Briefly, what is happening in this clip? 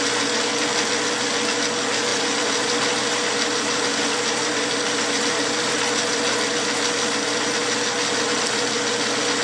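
A Clausing metal lathe runs steadily at 360 RPM under power feed while a Brown & Sharpe pinch-type knurling tool rolls a medium diamond knurl into the turning rod.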